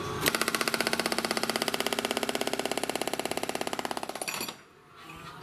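Hydraulic breaker hammer on a CMX18 electric mini excavator chiselling into a rock, firing rapid, even blows, well over ten a second, for about four seconds before stopping abruptly. A steady machine hum comes before the blows start.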